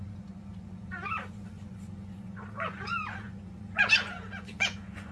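Chihuahua puppies play-fighting, giving a handful of short, high-pitched squeaky cries that waver up and down in pitch.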